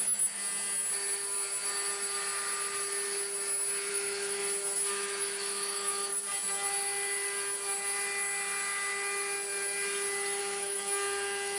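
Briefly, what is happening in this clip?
CNC router spindle running steadily at high speed with a high whine as it cuts grooves into a board on the machine table.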